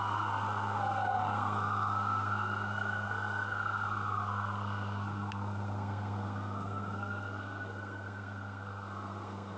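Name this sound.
siren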